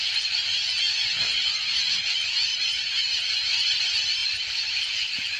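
A steady, high-pitched hiss with no breaks or changes.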